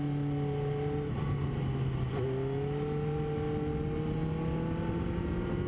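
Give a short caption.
Motorcycle engine pulling up a winding mountain road.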